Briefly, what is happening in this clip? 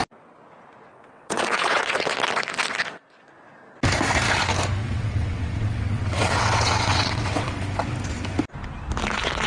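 Car tyre slowly rolling over and crushing things: several separate stretches of loud crackling and crunching, with a low engine and tyre rumble under some of them and short silent gaps between.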